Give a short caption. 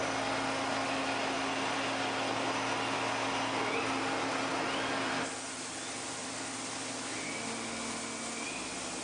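Niigata HN100B horizontal machining center running: a steady machine whine and hum holding a few constant tones.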